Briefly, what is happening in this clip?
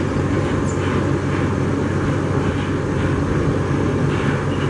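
Jet engines of an Airbus A330 airliner passing overhead at altitude, a steady distant rumble.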